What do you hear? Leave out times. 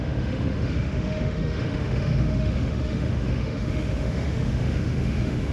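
A steady droning hum, strongest low down, with a faint held tone above it that dips slightly in pitch now and then.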